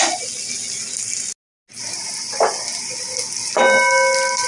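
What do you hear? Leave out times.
Spatula scraping and knocking in an aluminium kadai as boiled potato pieces are stirred into fried masala.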